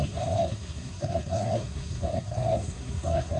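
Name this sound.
dove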